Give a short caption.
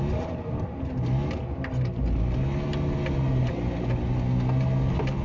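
Piaggio Ape 50's small single-cylinder two-stroke engine running under way, heard from inside the cab.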